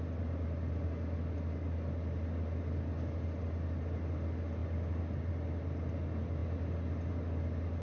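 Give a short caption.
In-cab drone of a semi truck's Detroit Diesel 12.7-litre six-cylinder engine pulling at highway speed, with road noise.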